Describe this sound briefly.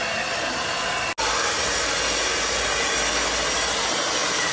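Electric hand mixer running steadily, its beaters working through a thick creamy mixture in a bowl.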